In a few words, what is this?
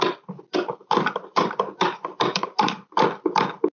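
spoon stirring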